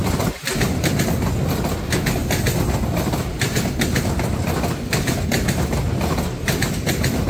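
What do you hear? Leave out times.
Freight train of covered hopper wagons passing close by: a steady heavy rumble with rapid clickety-clack of the wheels over the rail joints.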